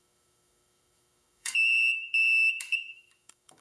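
Piezo buzzer on a door-lock alarm board sounding a high, steady beep: two beeps of about half a second each, starting about one and a half seconds in, then a shorter third. The alarm sounds because its limit switch button is no longer held in. A couple of light clicks follow near the end.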